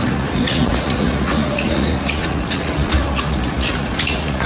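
Close-up eating sounds from people eating noodles and curry by hand: wet chewing and lip smacks, with scattered short clicks. Near the end there is a bite into a raw cucumber slice.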